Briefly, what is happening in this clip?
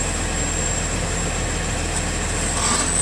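Yutani (Kobelco) SK045 excavator's diesel engine running steadily under load as the machine tracks off the side of a lowboy trailer. A high whine wavers in pitch over the engine, and a few short clanks come from the steel tracks and the trailer deck.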